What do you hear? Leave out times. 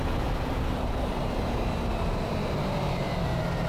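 Yamaha YZF-R3's parallel-twin engine running steadily under way, its pitch dipping slightly and levelling off through the bends, half buried under heavy wind rumble on the microphone.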